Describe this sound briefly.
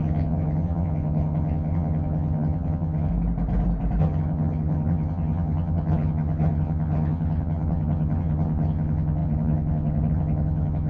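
Harley-Davidson Evolution 1340 cc air-cooled V-twin idling steadily.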